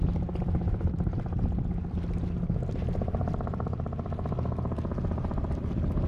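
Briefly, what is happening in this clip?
A boat engine running with a steady low drone.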